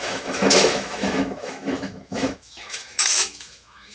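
Rummaging through supplies for stir sticks, with a sharp clatter about three seconds in.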